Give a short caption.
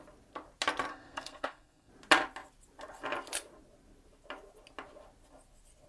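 Small plastic Shimano Di2 parts and electric wire being handled on a tabletop.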